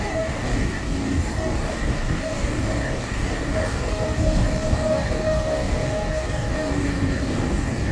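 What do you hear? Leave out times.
An ICE high-speed train passes at speed, a steady rolling rush with a held whine.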